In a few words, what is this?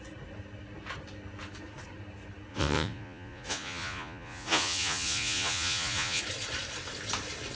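water tap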